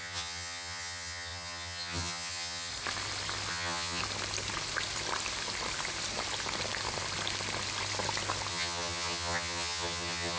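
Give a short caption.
Cornstarch-coated potato sticks frying in hot vegetable oil in a small saucepan: a steady sizzle full of tiny pops and crackles that slowly grows louder.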